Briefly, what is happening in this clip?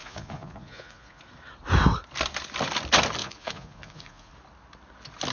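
Rubbish and plastic bags crinkling and crunching underfoot as they are stamped down inside a plastic wheelie bin.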